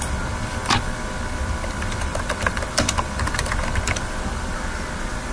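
Typing on a computer keyboard: an uneven run of key clicks, with one sharper, louder keystroke about a second in.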